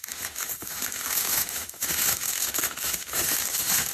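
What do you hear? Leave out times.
A white courier mailer being torn open and crinkled.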